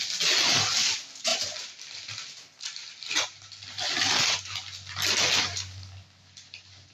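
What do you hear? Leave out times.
Rustling of a sequinned net saree being handled and unfolded, coming in several irregular bursts with short quiet gaps between.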